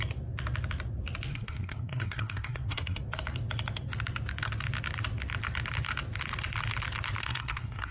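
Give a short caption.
Fast typing on a Pegasus Alice mechanical keyboard with Gateron Limbo tactile switches, an FR4 plate and Kat Alpha keycaps: a dense, continuous run of keystrokes broken by a few brief pauses, over a steady low hum.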